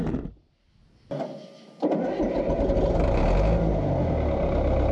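Caterpillar D4C bulldozer's diesel engine cutting in about one and a half seconds in and running steadily and loudly, with a deep low rumble. A short clatter of the steel cable slings being handled comes just before it.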